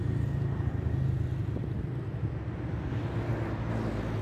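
An engine running steadily at idle, a low, even rumble.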